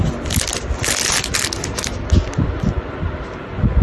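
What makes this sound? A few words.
plastic bag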